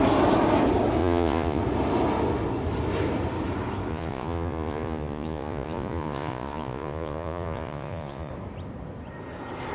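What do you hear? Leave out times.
Jet airliners on landing approach.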